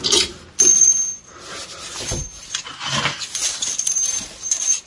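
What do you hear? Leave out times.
Small loose metal screws clinking and rattling in a hand, with knocks from handling the tool and the washer's stator.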